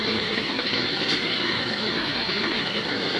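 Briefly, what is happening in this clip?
Home cotton candy machine running: its small electric motor and spinning head make a steady whirring hum as sugar floss is spun out into the bowl.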